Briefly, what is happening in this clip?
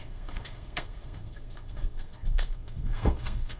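Foil trading-card pack wrapper crinkling and tearing open by hand, in two spells.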